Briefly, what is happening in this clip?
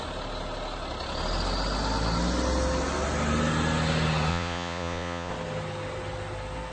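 2006 Sterling L7500 dump truck's diesel engine accelerating as the truck drives off.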